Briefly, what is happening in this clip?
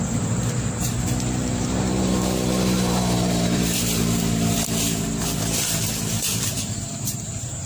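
A motor vehicle's engine passing by.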